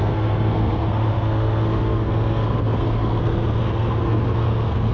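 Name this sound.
motorcycle engine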